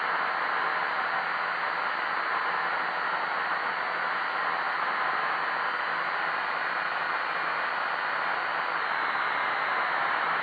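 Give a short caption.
HL 6036 quadcopter's motors and propellers running in flight, picked up by the camera mounted on the craft as a steady, even whirring hiss with a faint steady whine in it.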